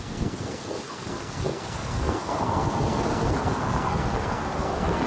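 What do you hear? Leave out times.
Road traffic passing.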